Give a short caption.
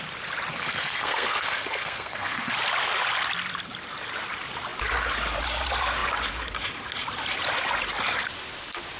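Fishing tackle being handled.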